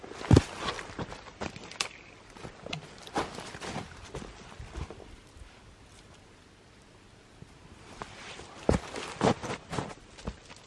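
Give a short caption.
Footsteps crunching in crusty snow, with snaps and knocks as twigs are handled, in several short bursts with quiet pauses between.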